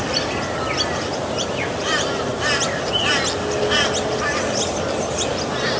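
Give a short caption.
Birds calling in a wetland: many short, quick chirps and whistles, some repeated in rows, over a steady background hiss, with a few longer low steady tones.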